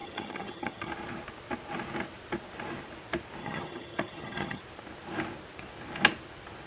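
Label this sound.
turntable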